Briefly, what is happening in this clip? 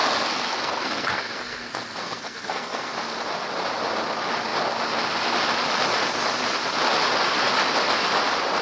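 Steady wind rush over a helmet-mounted camera while riding at speed.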